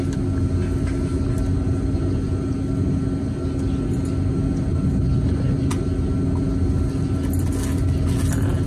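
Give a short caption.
Parrots feeding.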